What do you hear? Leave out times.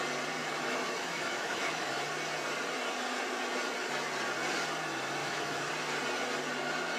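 Freshly rebuilt Hoover Junior 1334-A upright vacuum cleaner running on carpet, a steady rush of air and motor whine, rising and falling slightly as it is pushed back and forth.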